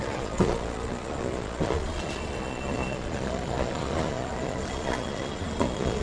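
Passenger train of ICF coaches running along the track: a steady rumble with a few sharp clicks of the wheels over rail joints and faint high wheel squeal now and then.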